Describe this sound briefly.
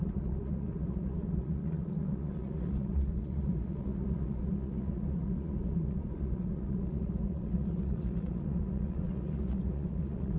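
Airbus A320 cabin noise while taxiing: a steady low rumble from the engines at taxi power.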